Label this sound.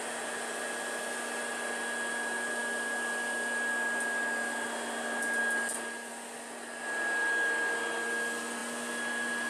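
vacuum cleaner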